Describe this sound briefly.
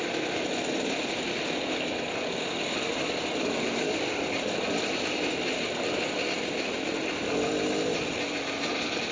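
A KTM two-stroke dirt bike engine, heard from the rider's own bike, running along a trail.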